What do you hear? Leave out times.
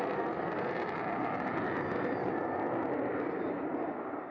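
Avro Vulcan XH558's four Rolls-Royce Olympus turbojets as the delta-wing bomber climbs steeply away and banks overhead.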